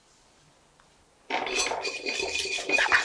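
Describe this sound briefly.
A hand rummaging inside a ceramic pot to draw a paper slip, giving a continuous clinking and rattling against the pot.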